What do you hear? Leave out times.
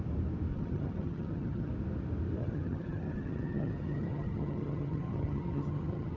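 Yongin EverLine Bombardier ART 200 light-metro train running between stations, heard from inside the car: a steady low rumble of wheels on rail.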